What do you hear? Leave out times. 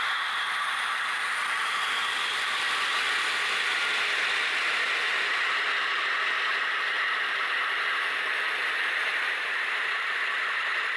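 HO scale model train rolling past: a steady rattling whir of its wheels and drive on the track.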